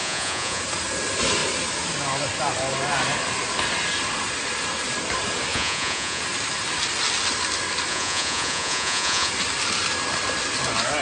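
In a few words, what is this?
vacuum cleaner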